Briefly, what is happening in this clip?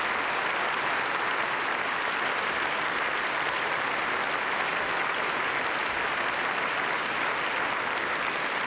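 Large audience applauding steadily, a dense, even clapping that holds at one level.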